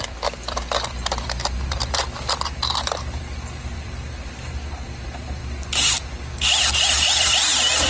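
Kobalt cordless drill driving a wood screw into a wooden railing picket: a short blip about five and a half seconds in, then running for nearly two seconds, its pitch wavering as the screw bites. Before that, sharp clicks of screws being picked from a plastic tub.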